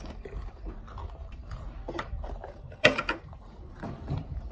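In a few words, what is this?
chip chewing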